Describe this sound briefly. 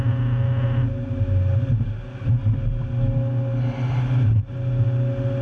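The 400-plus horsepower engine of a tracked stump-destroyer machine runs steadily under load while its rotary head planes stumps.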